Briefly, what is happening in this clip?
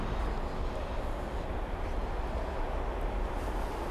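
Wind buffeting the microphone: a steady, deep rumble with hiss over it.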